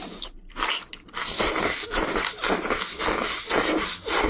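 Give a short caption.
Close-miked mouth sounds of eating spicy seafood stew: wet chewing and crunching bites of octopus, shellfish and noodles.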